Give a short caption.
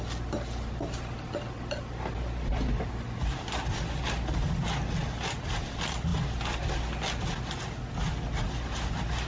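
Freshly microwaved green tea leaves being rolled and rubbed by hand against a woven bamboo sieve basket: a continuous crackly rustle and scrape of leaves on bamboo.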